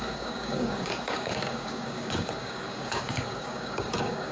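Light clicks and taps of makeup items being handled, put down and picked up: about half a dozen sharp ticks, the loudest about one and a half and three seconds in, over a steady hiss of a rain soundtrack.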